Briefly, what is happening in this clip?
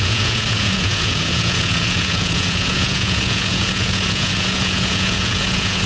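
Toyota MR-S's 1ZZ-FE four-cylinder engine, on its stock exhaust, pulling under acceleration, with heavy wind rush in the open cockpit.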